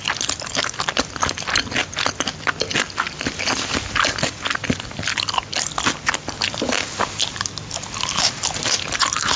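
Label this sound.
chewing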